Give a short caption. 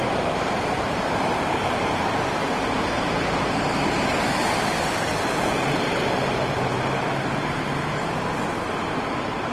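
Twin turbofan engines of a Flybe Embraer regional jet rolling along the runway.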